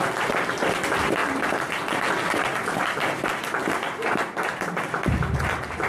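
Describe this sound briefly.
Audience applauding, with one pair of hands clapping loudly close by over the rest.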